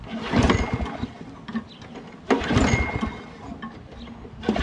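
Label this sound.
lawn mower engine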